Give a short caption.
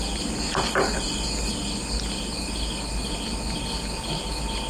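Insects chirping steadily in a regular pulsing rhythm over a higher continuous trill.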